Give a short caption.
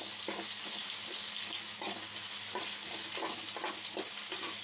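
Sliced ginger sizzling in hot oil in a metal pot, with a spoon scraping and tapping against the pot as it is stirred.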